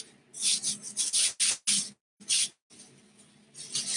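Rustling of clothing being handled and pulled out, heard as several short scratchy bursts with gaps between them. A faint steady hum runs underneath.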